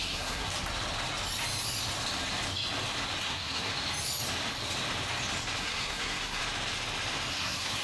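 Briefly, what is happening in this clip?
Big Thunder Mountain Railroad mine-train roller coaster heard from on board: a loud, steady rumble and clatter of the train running along its track.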